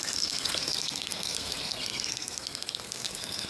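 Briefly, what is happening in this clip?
Chorus of many male great snipes singing at their lek: overlapping rapid, high-pitched clicking and twittering songs.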